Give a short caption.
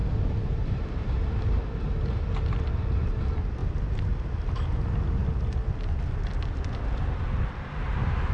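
Wind buffeting the microphone at riding speed, a steady low rumble, with three vehicles going by.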